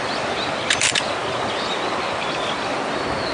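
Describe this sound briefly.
Steady outdoor background hiss with faint bird chirps.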